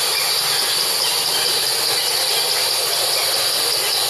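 Insects chirring steadily in the forest background: a continuous high-pitched, evenly pulsing trill.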